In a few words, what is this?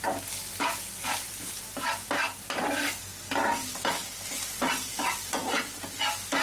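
stirring food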